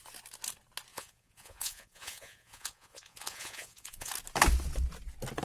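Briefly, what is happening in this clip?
Cardboard trading-card hobby boxes being torn open and foil-wrapped card packs pulled out and handled, a string of crinkling, tearing and scraping sounds. A few dull thumps come as boxes or packs are set down.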